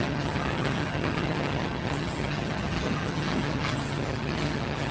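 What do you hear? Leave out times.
Freight train of gondola cars passing close: steel wheels rumbling on the rails with a rapid clickety-clack over the rail joints.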